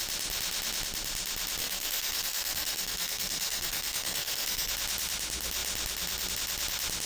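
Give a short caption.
Q-switched Nd:YAG laser of a carbon (Hollywood) peel firing rapid pulses into a carbon mask on the skin: each pulse snaps as it blasts the carbon off, giving a fast, continuous crackle like popping sparks.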